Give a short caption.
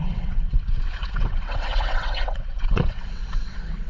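Choppy lake water sloshing and splashing around a diver's mask-mounted camera at the surface, with a steady low rumble and irregular sharp splashes.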